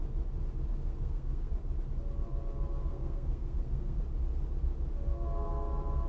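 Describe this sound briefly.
A train horn sounding two blasts in the distance.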